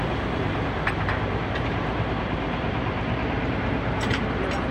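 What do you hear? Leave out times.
Steady low drone of vehicle engines and traffic, with a few sharp clicks and clinks scattered through it.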